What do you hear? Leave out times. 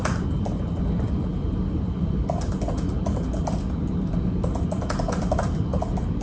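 Typing on a keyboard: irregular runs of keystroke clicks broken by short pauses, over a steady low background rumble.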